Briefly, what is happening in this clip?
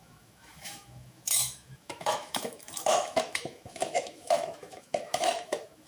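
A metal spoon clinks sharply against a glass sugar bowl a few times as sugar is spooned out.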